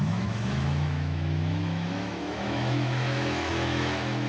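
Monster truck engine revving up in the first second, then held at high revs with brief dips, as the truck spins doughnuts.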